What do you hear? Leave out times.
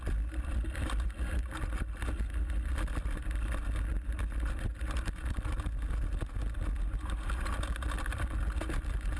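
Mountain bike descending a rough dirt singletrack, recorded by a camera on the bike: constant heavy wind buffeting on the microphone, with the frame and mount rattling and knocking over bumps.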